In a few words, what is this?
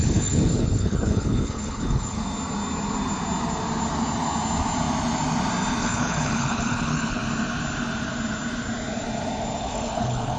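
jet engine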